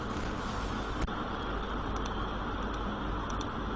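Steady, loud background noise with no clear pitch, and a single sharp click about a second in.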